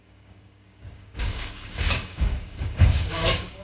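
A run of loud, hissing scuffs and rustles from sparring fencers moving close to the microphone, starting about one and a half seconds in and coming in four or five surges.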